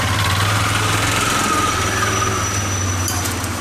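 An engine idling: a steady low rumble.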